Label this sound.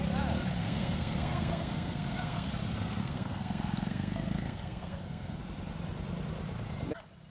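motorcycle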